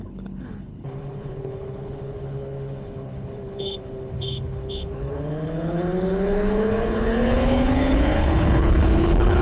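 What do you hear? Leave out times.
Sport motorcycle engine, heard from the rider's seat.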